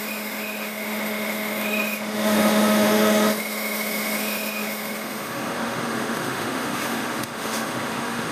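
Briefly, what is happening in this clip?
Fraxel re:pair laser unit running during treatment: a steady machine hum with short high beeps in an irregular pattern.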